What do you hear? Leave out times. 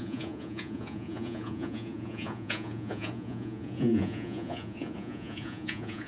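Close-miked eating: soft chewing and mouth sounds with scattered sharp clicks.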